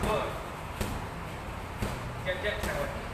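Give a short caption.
Gloved punches and strikes landing on focus mitts and a belly pad during padwork: sharp slaps in quick bursts of combinations with short pauses between them.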